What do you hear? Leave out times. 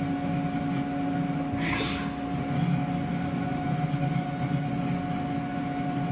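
Haas OM-2A CNC vertical mill running: a steady mechanical whine made of several held tones.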